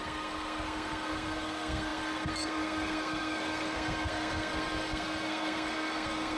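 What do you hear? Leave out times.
Corsair H80i CPU liquid cooler running loud at PC start-up.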